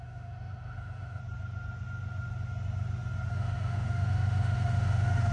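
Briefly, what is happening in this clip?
Florida East Coast Railway diesel locomotive approaching at speed: a deep engine rumble growing steadily louder as it nears.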